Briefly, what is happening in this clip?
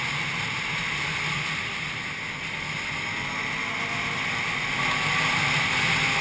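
Can-Am Renegade 800 ATV's V-twin engine running under way, its pitch rising and falling with the throttle.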